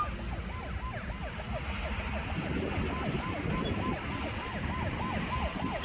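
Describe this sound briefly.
Heavy-equipment engine running steadily.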